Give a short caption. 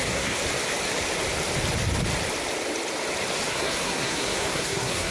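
Shallow river rushing and splashing over stones and rapids, a steady rush of water. A brief low bump.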